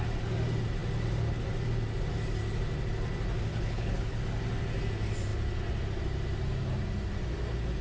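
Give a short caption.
Mercedes-Benz OF-1315 bus's front-mounted diesel engine running steadily under way, heard from inside the cab of the Marcopolo Torino body.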